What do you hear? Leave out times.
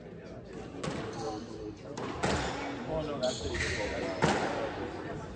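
Squash rally: the ball is struck by rackets and smacks off the court walls.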